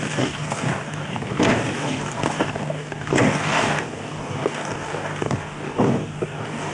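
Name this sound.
oars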